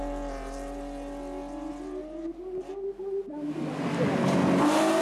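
Rally car engine at high revs on a dirt road, fading steadily as the car pulls away. About two-thirds of the way in, a louder car engine comes in close, its revs rising and falling as it passes.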